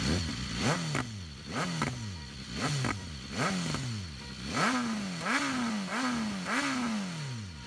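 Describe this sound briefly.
BMW S1000RR inline-four running through an Arrow titanium slip-on exhaust with the baffle still fitted. It idles steadily.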